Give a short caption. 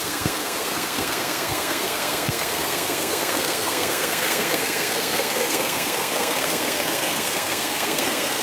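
Running water of a stream, a steady rushing that grows gradually louder.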